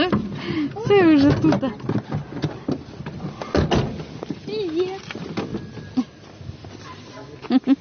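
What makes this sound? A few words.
car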